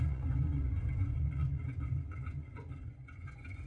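1939 Lincoln Zephyr's rebuilt flathead V12, fitted with three carburettors, running and heard at the tailpipe. It is loudest over the first couple of seconds, then eases lower.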